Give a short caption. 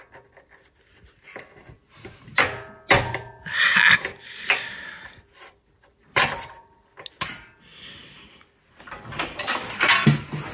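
Scattered clicks, knocks and light rattles of hand work with a throttle cable and tools on a small tracked dumper.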